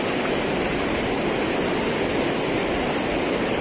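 River water rushing steadily over rocks, an even hiss-like flow.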